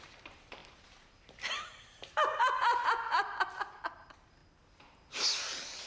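A woman laughing loudly: a burst of rapid ha-ha pulses starting about two seconds in and lasting about two seconds. Near the end comes a long, breathy rush of breath.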